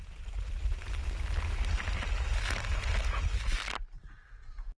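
Wind buffeting the microphone of a camera riding down a wet inflatable water slide, with the hiss and rumble of water and the rider sliding on the wet vinyl, growing stronger as it speeds up. It cuts off sharply about four seconds in, leaving a duller, quieter rush, then silence just before the end.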